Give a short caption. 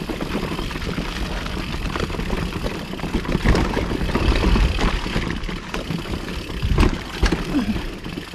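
Mountain bike rolling down a dirt trail: tyre and chain rattle under steady wind rush on the microphone, with a few sharp knocks from bumps.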